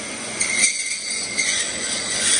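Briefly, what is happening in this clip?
CNC vertical milling machine cutting a metal brake caliper bracket under flood coolant.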